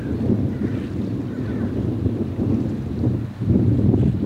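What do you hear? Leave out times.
Wind buffeting the microphone outdoors, rising and falling in gusts.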